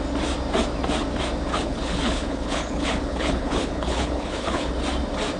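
Spoon scraping powdered sugar through a fine-mesh metal sieve: soft, even scratchy strokes, about three a second.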